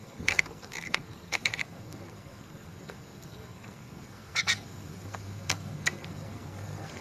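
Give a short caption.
A common myna's beak pecking and tapping at insects on a plastic cup and the mesh under it: a scatter of sharp irregular clicks.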